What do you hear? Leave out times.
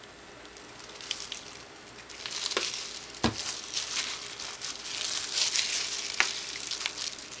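Plastic crinkling and rustling as a disposable plastic glove and the plastic wrap covering the work surface are handled.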